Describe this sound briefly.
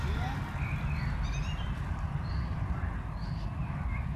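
Many small birds chirping in the park's trees, short repeated calls throughout, over a steady low rumble.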